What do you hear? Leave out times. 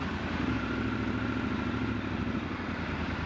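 Triumph Scrambler 1200 XC's 1200 cc parallel-twin engine riding through town, its revs repeatedly climbing and dropping back with steadier stretches between.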